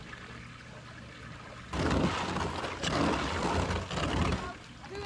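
Water splashing and sloshing in a gem-mining sluice, quiet at first, then a louder, irregular spell of splashing from about one and a half seconds in and a short burst near the end.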